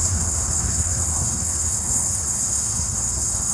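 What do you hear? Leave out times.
Crickets chirring in a steady, unbroken high-pitched chorus, with a low rumble underneath.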